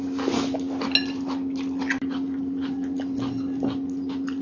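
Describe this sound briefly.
Eating at the table: chopsticks clicking against a bowl and chewing, in short scattered sounds, over a steady low hum.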